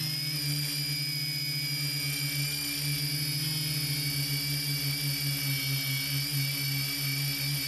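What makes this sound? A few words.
drone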